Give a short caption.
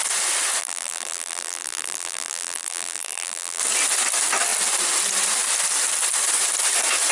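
Masala-coated chickpeas deep-frying in hot oil in a pan: a steady sizzle with scattered sharp crackles and pops.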